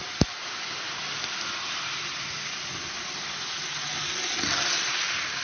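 Model train locomotives running at full throttle on plastic-roadbed track: a steady rushing hiss of motors and wheels that swells as one comes close, about five seconds in, then eases. There is a sharp click about half a second in and another near the end.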